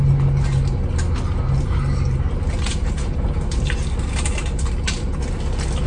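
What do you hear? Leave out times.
A man chewing a mouthful of chicken cutlet sandwich, with soft mouth clicks and smacks scattered through, over a steady low rumble in a vehicle cabin.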